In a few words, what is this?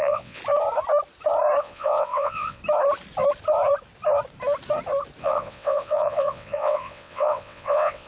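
beagle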